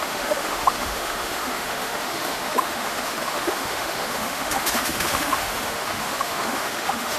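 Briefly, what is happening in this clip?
Rain falling in a steady hiss, with scattered small ticks of drops landing close to the microphone.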